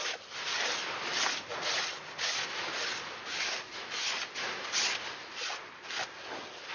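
Cloth rag rubbing back and forth over the face of a BMW M57 diesel cylinder head, a quick brushing stroke about twice a second that fades near the end: wiping the combustion chamber clean to inspect it for cracks and damage.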